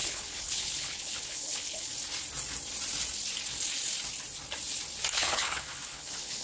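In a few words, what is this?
shower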